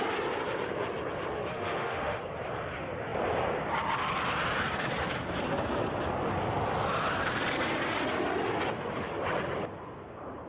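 Northrop F-5E Tiger II jet flying low past in demonstration passes, its twin turbojets making a loud jet noise with the pitch sweeping as it goes by. The sound drops noticeably quieter about nine and a half seconds in.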